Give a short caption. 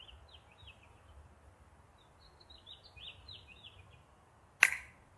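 A golf club strikes a ball on three chip shots.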